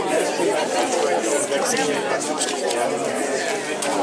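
Many people talking at once: the steady chatter of a crowd of guests in a room, with no single voice standing out.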